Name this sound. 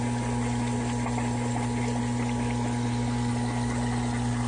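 aquarium pump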